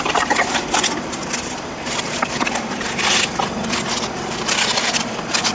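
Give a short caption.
Cardboard box and foam packaging being handled: flaps opened and a foam insert slid out, with scattered light knocks, clicks and rustles, over a low steady hum.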